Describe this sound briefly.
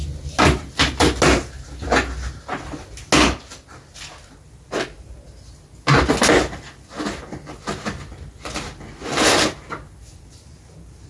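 Plastic lids and caps being handled and pressed onto large pickle jars: irregular sharp clicks and knocks.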